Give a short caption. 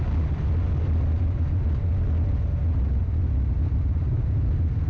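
Steady low rumble inside a Boeing 787 cockpit as the airliner rolls down the runway on its takeoff run: engine and runway noise heard from the flight deck.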